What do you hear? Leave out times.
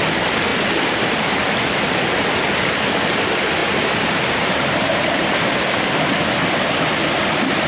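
Stream water running steadily.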